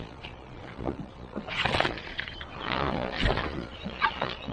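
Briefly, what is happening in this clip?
Irregular rustling, scraping and light knocks of a black plastic nursery pot being handled and worked off a plant's root ball, with a few shuffling steps on wood-chip mulch.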